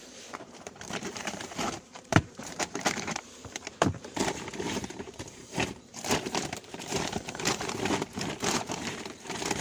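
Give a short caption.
Continuous rustling and crinkling handling noise with scattered knocks, from things being rummaged through and rubbed close against a phone's microphone.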